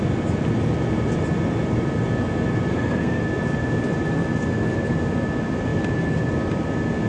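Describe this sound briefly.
Airbus A319 passenger cabin during the takeoff roll: jet engines at takeoff thrust with one steady high whine over a loud rumble from the wheels on the runway.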